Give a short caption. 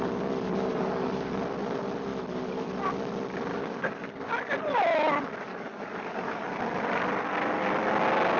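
A biplane's engine droning steadily on an early sound-film track.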